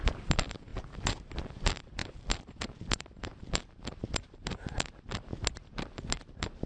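Running footsteps crunching on a gravel and dirt path, in a steady rhythm of about one heavy jolt every two-thirds of a second.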